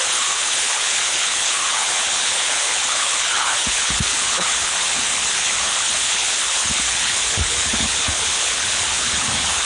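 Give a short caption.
Waterfall and rocky cascade rushing steadily, an even hiss that does not change, with faint distant voices.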